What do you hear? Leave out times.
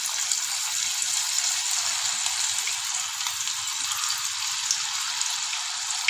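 Batter-coated cauliflower pieces deep-frying in hot oil: a steady sizzle with scattered pops and crackles.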